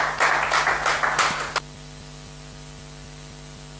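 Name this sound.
clapping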